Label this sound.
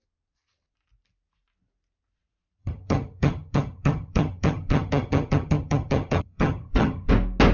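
knocking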